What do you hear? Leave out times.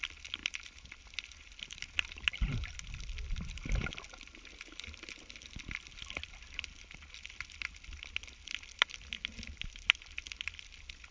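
Water sounds heard underwater on a submerged camera: a steady low rumble of moving water with scattered faint clicks.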